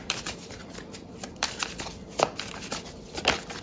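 A deck of oracle cards being shuffled by hand: a quiet run of irregular card flicks and slaps.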